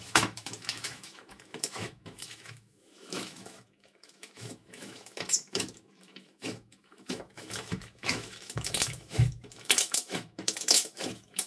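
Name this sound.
slime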